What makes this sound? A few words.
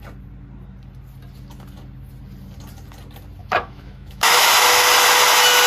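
router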